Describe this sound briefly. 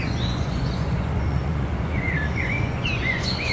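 Small birds calling and twittering: many quick, high chirps and bursts of rapid ticking notes, over faint low background noise.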